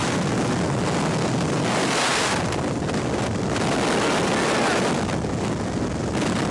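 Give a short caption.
Skydiving freefall wind rushing loudly over the instructor's camera microphone.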